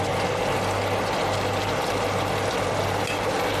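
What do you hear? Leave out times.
Steady hum and hiss of a kitchen stove while a pan of thick chicken curry is stirred with a steel spoon.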